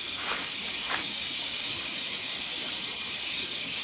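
Steady high-pitched drone of insects in the forest, with a thin ringing tone held through it, and a couple of faint rustles in the first second or so.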